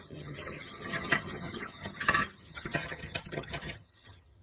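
Zinc-plated steel eye hooks, screw hooks and turnbuckles tumbling out of a plastic shopping bag onto a counter, clinking and jangling against each other in many quick clicks, with the bag crinkling. The clinking dies down near the end.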